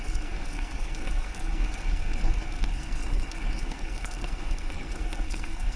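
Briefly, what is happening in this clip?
Footfalls of two huskies running in harness on a paved trail, a steady patter, under a low rumble of wind on the microphone.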